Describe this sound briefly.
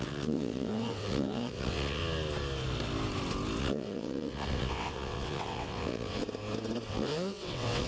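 KTM 125 SX two-stroke single-cylinder engine being ridden hard, its revs climbing and dropping again and again with throttle and gear changes, with knocks and clatter from the bike over bumps.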